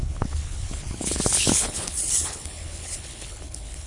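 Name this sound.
water splashing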